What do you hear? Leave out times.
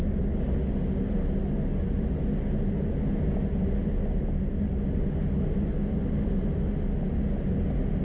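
Boeing 787 cabin noise while taxiing: the engines' steady, even hum heard from inside the cabin by the window, with a constant low drone and a faint steady tone above it.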